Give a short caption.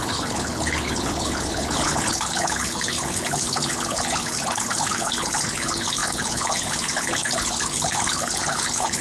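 Small garden fountain trickling and splashing steadily into a water basin.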